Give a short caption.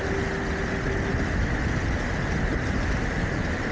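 Steady rush of wind and water on a Hobie Tiger F18 catamaran under sail, with wind buffeting the microphone.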